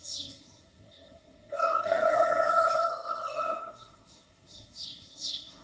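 A rooster crows once, a single call of about two seconds starting nearly two seconds in. Small birds chirp briefly before and after it.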